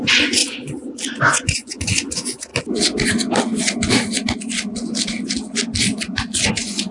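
Hands pinching bread dough closed over a filling and then rolling the dough ball between the palms: a quick run of soft rubbing, tacky and tapping sounds, over a low steady hum.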